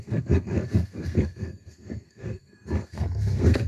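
Rapid muffled thumps and scrapes, about four or five a second, from sticks being jabbed and worked inside a hollow log, easing off briefly around the middle.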